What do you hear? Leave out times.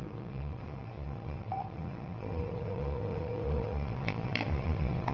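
Cell phone on speakerphone placing a call: three short keypad beeps.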